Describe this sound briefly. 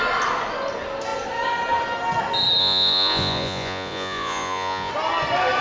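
A volleyball bounced and struck during a serve and rally.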